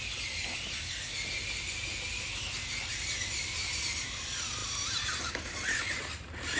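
Small electric drive motors of a Grave Digger Freestyle Force RC monster truck whining as the toy drives and spins, a high whine that wavers in pitch and grows busier near the end.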